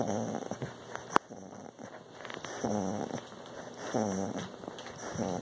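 Pit bull-type dog groaning in low pitched moans, one with each breath about every second and a half, while it is petted. A single sharp click about a second in.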